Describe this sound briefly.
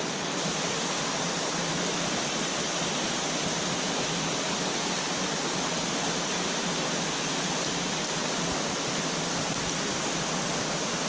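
Small mountain stream rushing steadily over rocks and a low cascade, an even hiss of running water.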